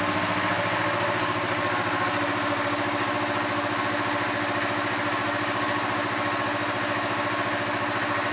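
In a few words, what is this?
motorcycle engine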